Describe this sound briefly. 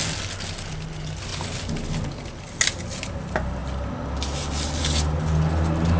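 Small kitchen knife trimming and peeling scallion by hand, with a few sharp clicks of the blade and crinkling of the plastic and paper underneath.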